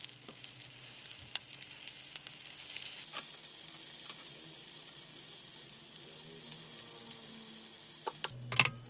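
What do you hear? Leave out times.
Enoki mushroom and bacon rolls frying in hot oil in a pan: a burst of sharp crackling as they go in, settling into a steady sizzle with scattered pops.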